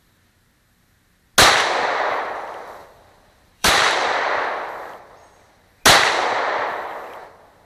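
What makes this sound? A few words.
pistol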